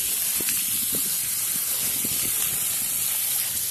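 Water spraying under pressure from a leak in a rusty water supply pipe, a steady hiss with the jet splashing into the flooded hole. The leak is where the pipe was kinked years ago.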